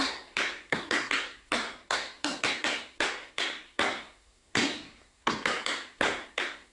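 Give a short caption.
Tap shoes' metal taps striking a wooden floor in a tap dance routine.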